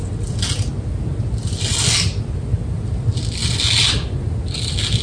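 Straight razor scraping through stubble and lather on the cheek and neck in about four short strokes, each a brief dry rasp.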